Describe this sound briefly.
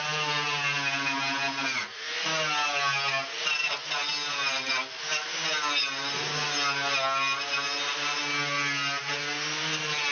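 Electric angle grinder with a wire wheel scrubbing rust and paint off a steel truck grille: a steady motor whine whose pitch sags and recovers as the wheel is pressed into the metal, over a harsh scratching hiss.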